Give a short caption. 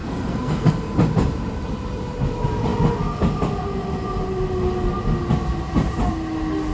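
Odakyu 3000 series electric train heard from inside a motor car.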